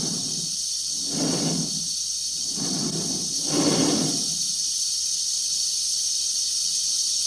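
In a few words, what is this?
breathing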